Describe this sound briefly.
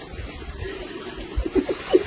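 Short animal calls, brief grunts and squeals, coming and going.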